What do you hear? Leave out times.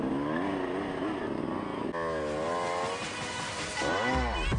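Enduro dirt bike engine revving up and down over and over as the throttle is worked, ridden hard over rough, leaf-covered forest trail.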